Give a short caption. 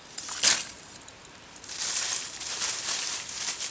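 Lumps of charcoal rustling and clinking as they are scooped by hand from a woven basket and tipped into a small clay furnace to fill it.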